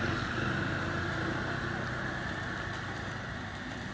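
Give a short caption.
Road traffic passing on a wet road.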